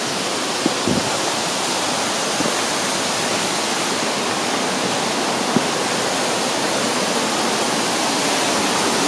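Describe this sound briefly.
Steady rushing of Syphon Falls, a waterfall, gradually growing a little louder.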